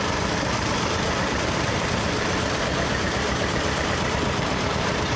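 John Deere 620 tractor's two-cylinder engine, fuelled by LP gas, running steadily as the tractor drives past, a fast even stream of firing pulses.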